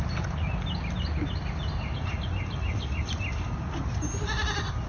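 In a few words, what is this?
goat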